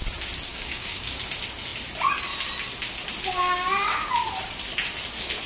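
Heavy rain falling steadily, a dense hiss with many separate drop ticks on the wet paving and an open umbrella. Two short high-pitched calls come through about two seconds in and again near four seconds.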